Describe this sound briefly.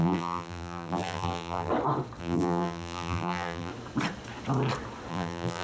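Two dogs wrestling in rough play, with repeated growls.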